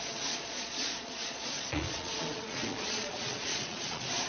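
Whiteboard duster rubbing across a whiteboard in repeated back-and-forth strokes, wiping off marker writing, with a short knock about two seconds in.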